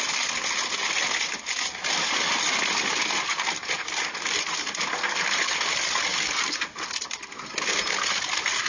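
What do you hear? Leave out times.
Twin-shaft industrial shredder's hooked cutter discs tearing up a white plastic appliance housing: continuous crunching with frequent sharp cracks and snaps as the plastic breaks apart.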